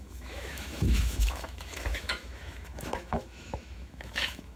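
Popcorn tipped from a bowl over a person's head and clothes: a low thump about a second in, then scattered light clicks and short rustles.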